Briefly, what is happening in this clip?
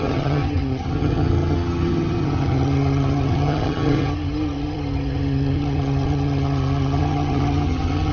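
Yamaha MT-15's single-cylinder engine through its stock exhaust, accelerating through the gears. The pitch climbs repeatedly.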